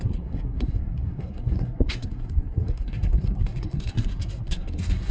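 Hand crank of a grain trailer's roll tarp being worked: irregular metallic clicks and rattles over a steady low rumble.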